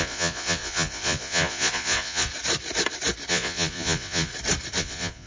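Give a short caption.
A carrot being grated on a stainless steel grater.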